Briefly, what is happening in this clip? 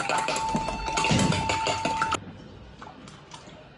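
Clinks, knocks and scraping of utensils against a glass mixing bowl as eggs are cracked and cake batter is stirred.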